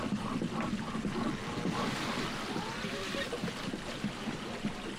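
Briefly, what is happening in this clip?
A cloth-wrapped wooden roller rocked back and forth under a heavy block worked by bare feet, pressing the cloth.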